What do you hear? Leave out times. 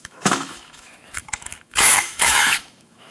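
Tool work unbolting a sensor from a Nissan Leaf electric drive unit: several short, harsh bursts of noise.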